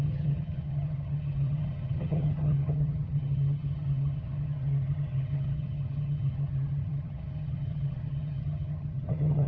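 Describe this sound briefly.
Car driving on a wet road, heard from inside the cabin: a steady low rumble of engine and tyres.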